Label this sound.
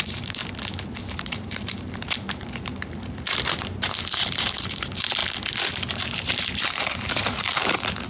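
card pack wrapper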